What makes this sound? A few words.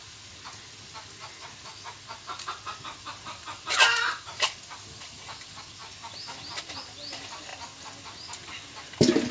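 chicken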